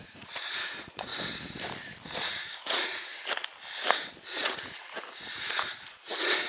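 A hillwalker breathing hard and fast after a climb: a steady run of short breaths in and out, about one every half second to second.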